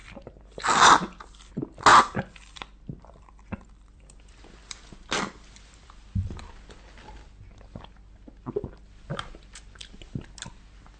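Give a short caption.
Close-miked mouth sounds of drinking a thick strawberry milkshake straight from the rim of a plastic cup: slurps, wet lip smacks and clicks.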